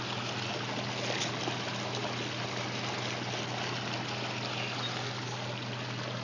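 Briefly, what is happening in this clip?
Steady rush of water from a warm-water discharge outflow, with a steady low hum underneath and a few faint clicks.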